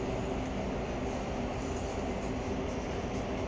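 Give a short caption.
A ship's engine droning steadily, its low hum holding a few even tones under a constant rushing noise.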